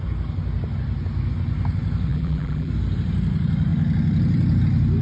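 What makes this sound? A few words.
vehicle engine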